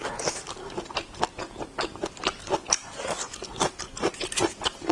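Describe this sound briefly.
A person chewing and biting glazed meat close to a clip-on microphone.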